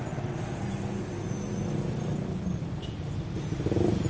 Bunyi no.4 mobil start dan ambient
Car, Engine